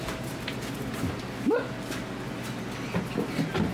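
A few short, quick, rising squeaks from a young animal near the end, after a woman calls a rising "whoop".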